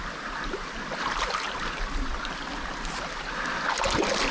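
River current rippling and rushing over a shallow, stony riffle, a steady wash of water noise. A brief, louder burst of sound about four seconds in.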